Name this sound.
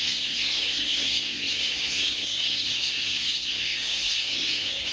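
bird chorus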